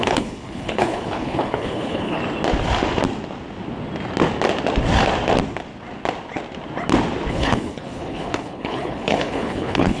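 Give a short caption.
Fireworks going off all over a city: a constant rattle of bangs and crackles from many rockets and shells bursting near and far, with frequent sharp, loud reports.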